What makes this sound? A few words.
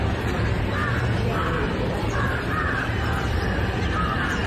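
crow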